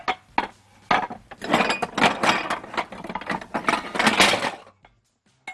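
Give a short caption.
Kitchen dishes and utensils being handled: a few separate clinks and knocks.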